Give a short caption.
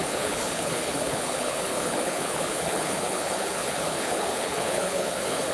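Steady rushing hiss from a live-steam gauge 1 model of the LMS Turbomotive being fired up to raise steam in its boiler.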